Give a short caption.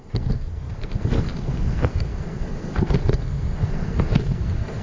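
Full-suspension mountain bike ridden fast down a dirt trail, heard from a helmet-mounted camera: heavy wind buffeting on the microphone over tyre noise, with frequent clatters and knocks as the bike rattles over bumps.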